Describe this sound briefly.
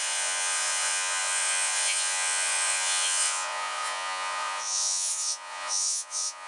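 Milling machine spindle running while a twist drill bores an undersize hole in a solid brass rod.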